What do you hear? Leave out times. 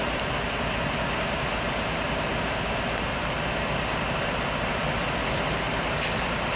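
Steady running of idling heavy emergency-vehicle diesel engines.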